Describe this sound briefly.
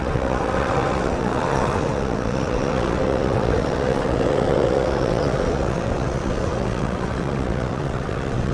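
Busy city street traffic.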